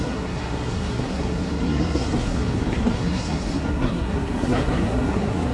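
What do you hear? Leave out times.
Heritage railway passenger train running as it pulls away from the station, heard from an open carriage window: a steady rumble of the coaches with the wheels clicking over rail joints and points.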